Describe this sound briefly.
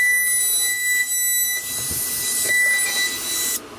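Compact trim router with a half-inch bearing-guided flush-trim bit, whining steadily at high pitch while it cuts the overhanging glued laminate end cap flush with the countertop edge.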